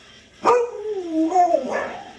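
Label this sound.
dog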